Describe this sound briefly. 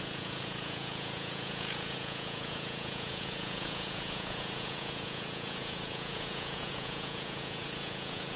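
Troy-Bilt 2200 psi pressure washer with an oscillating tip spraying water onto concrete: a steady high hiss of the spray over the faint drone of the washer's engine.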